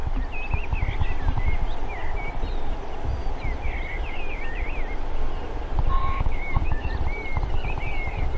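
Wind buffeting the microphone in a constant low rumble, with small birds singing over it in quick rising and falling chirps.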